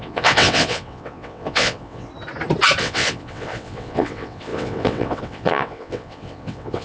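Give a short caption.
Wooden boards being pried and pulled off a stall wall by hand. Repeated knocks, creaks and scrapes of wood come at irregular intervals, some sharp and loud.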